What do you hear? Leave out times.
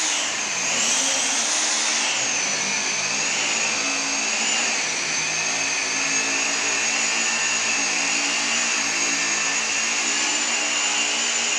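Electric angle grinder with a polishing wheel running against a stainless steel handrail, a continuous high whine that wavers up and down in pitch as the wheel works the rail.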